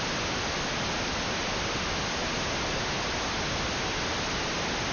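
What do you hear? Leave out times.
Loud, steady static hiss from an FPV drone's analog video link.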